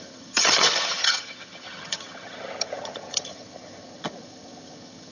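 A shotgun fired at a clay target: two sharp cracks a fraction of a second apart just under half a second in, with echo dying away over the next couple of seconds, then a few faint clicks.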